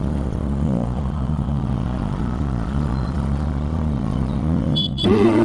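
Motorcycle engine running steadily in traffic. Near the end a louder engine note cuts in and slowly climbs in pitch.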